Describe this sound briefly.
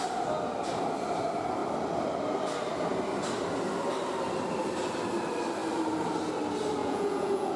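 London Underground 1996 Stock Jubilee Line train running into the station at speed and braking: a loud steady rush of wheels on rail, with the motor whine falling slowly in pitch as it slows and a few clicks from the wheels.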